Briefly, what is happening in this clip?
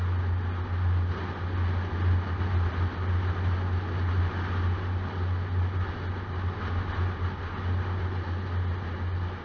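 A car driving steadily, heard from inside the cabin: a low, even engine drone under a constant hiss of tyre and wind noise.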